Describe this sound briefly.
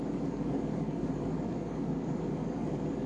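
Steady cabin noise of a jet airliner in flight: an even roar of engines and airflow heard through the fuselage at a window seat.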